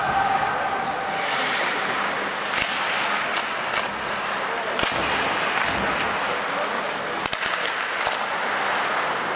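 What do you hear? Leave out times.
Ice hockey in play: skates scraping the ice and sticks and puck clacking, with players calling out a couple of times.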